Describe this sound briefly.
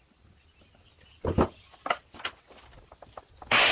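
A few light knocks and taps of wood being handled.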